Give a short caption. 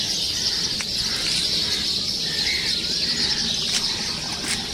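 Night insect chorus: crickets keeping up a steady, shrill hiss, with a few faint chirps over it.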